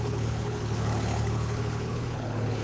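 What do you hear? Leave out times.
Tractor diesel engine sound running steadily at a low, even beat.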